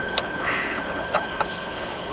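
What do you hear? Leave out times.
A socket ratchet turning out a 10 mm radio mounting bolt inside a car's dash: scattered light clicks of metal and plastic.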